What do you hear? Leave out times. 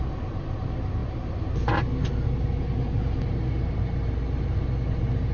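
Gleaner combine's diesel engine heard from inside the cab.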